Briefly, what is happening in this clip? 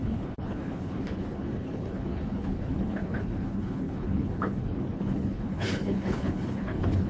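Train running, heard from inside the driver's cab: a steady low rumble of wheels on rail, broken several times by short hissing bursts.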